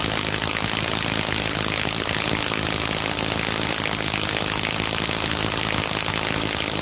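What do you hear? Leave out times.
High-voltage AC plasma device with rotating electrodes running: a steady, dense hiss with a low hum beneath it.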